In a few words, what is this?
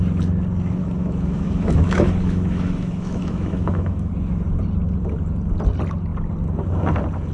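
shark splashing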